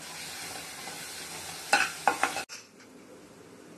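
Onions, tomatoes and spices sizzling as they fry in an aluminium kadai, stirred with a perforated metal spoon that scrapes and clicks against the pan a few times. The sizzling cuts off abruptly about two-thirds of the way through, leaving quiet room sound.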